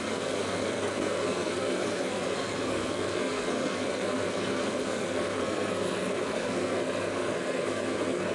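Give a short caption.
Industrial laser cutting machine running while it cuts sheet metal: a loud, steady rush of noise with a faint constant hum, unchanging throughout.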